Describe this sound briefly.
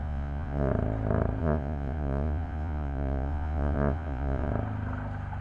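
Motorboat engine running steadily with a low hum.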